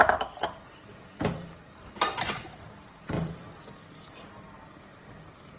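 A cooking utensil knocks and scrapes against a pot of simmering igado, about five short clunks in the first three and a half seconds. A faint steady sizzle of the simmering stew sits underneath.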